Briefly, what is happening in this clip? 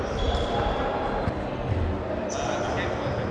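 Sports hall ambience during badminton play: short high squeaks and low thuds from players moving on the court floor, with faint voices in the hall.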